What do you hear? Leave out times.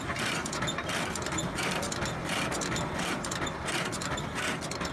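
Electric date pitting machine running.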